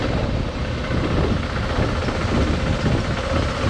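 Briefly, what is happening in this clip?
Wind rushing over an action camera's microphone on a moving adventure motorcycle, mixed with the bike's engine and road noise.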